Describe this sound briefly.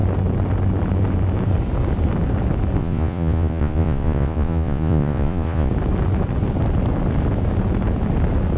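Small camera drone in flight: the steady buzz of its motors and propellers, with wind noise on its microphone.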